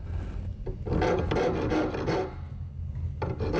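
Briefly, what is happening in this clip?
Hand file rasping across the steel ends of a shotgun's hinge pin held in a vise, filing the sawn-off pin ends down flush with the action. The first strokes are light and scattered.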